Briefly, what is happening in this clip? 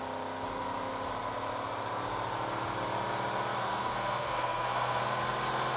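Supercharged 4.6-litre V8 of a 2006 Ford Mustang GT making a wide-open-throttle pull on a chassis dyno.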